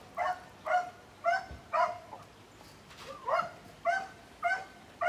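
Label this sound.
dog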